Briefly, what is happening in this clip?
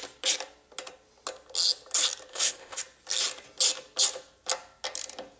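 Scattered clicks and knocks of plastic and metal as the air filter housing is fitted back onto the mini bike engine's carburetor.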